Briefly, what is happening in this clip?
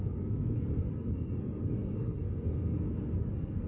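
Cabin noise of an Airbus A321 taxiing, heard from a seat over the wing.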